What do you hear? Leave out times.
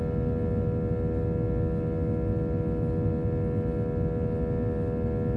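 Airliner turbofan engine at takeoff thrust, heard from inside the cabin over the wing: a loud, steady drone of several whining tones over a deep rumble.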